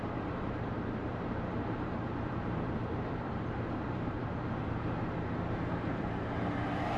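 Inside the cab of a 1975 Chevrolet C20 three-quarter-ton pickup cruising at about 55 mph: steady engine hum and road noise. The sound grows louder in the last half-second.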